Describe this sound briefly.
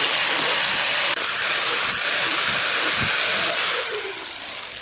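A woodworking power tool runs with a steady, loud hissing rush.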